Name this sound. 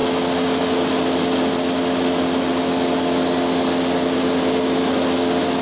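blimp engine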